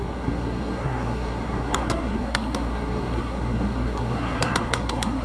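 Small plastic button clicks from a handheld ESC program box as its keys are pressed, scattered single presses and quick pairs in the second half, over a steady low hum.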